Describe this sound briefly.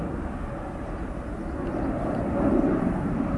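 Jet engine noise of a Boeing 787-8 climbing after takeoff, from its GE GEnx-1B turbofans: a low, distant rush with a faint steady hum.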